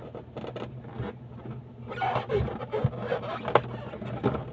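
Polystyrene foam packing being worked loose from a cardboard box: foam and cardboard rubbing and scraping, with a few sharp knocks, the loudest near the end.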